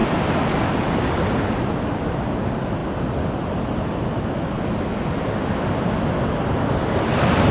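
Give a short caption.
Ocean surf washing in over a sandy beach, a steady rush of breaking waves and foam, with wind buffeting the microphone.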